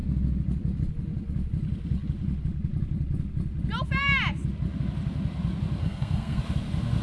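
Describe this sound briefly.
Can-Am Maverick X3 side-by-side's turbocharged three-cylinder engine revving up and down as the machine drives through sand and water, heard close up from on board.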